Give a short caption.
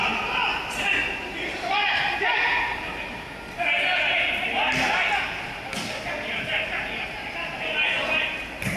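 Football match heard from the stands: intermittent shouting voices and sharp thuds of the ball being kicked, echoing around a large stadium.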